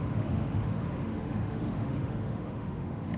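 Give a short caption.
Steady low rumble of a car heard inside its cabin.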